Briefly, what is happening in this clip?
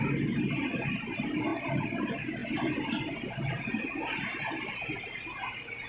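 Vacuum pouch packing line running: a steady high-pitched machine whine.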